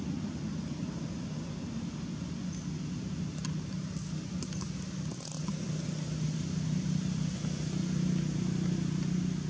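Motor vehicle engine running: a steady low hum that grows a little louder in the second half, with a few faint clicks around the middle.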